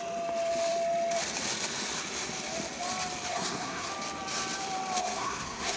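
A steady motor-like hum that drops out about a second in and returns, slightly higher, about two and a half seconds in. Under it is the rustle of a plastic bag being handled.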